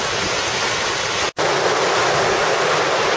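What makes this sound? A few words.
ocean surf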